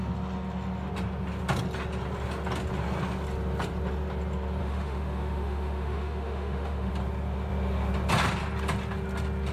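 Bobcat S630 skid-steer loader's diesel engine running steadily while its pallet forks scrape and break up corral ice, with scattered sharp cracks and knocks. A louder crunching burst comes about eight and a half seconds in.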